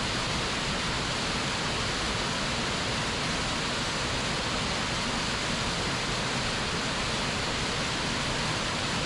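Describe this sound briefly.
A small waterfall on a forest stream, rushing steadily over mossy boulders.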